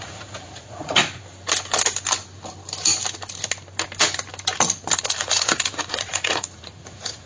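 Irregular light clicks and taps of small hard parts being handled, with no motor running.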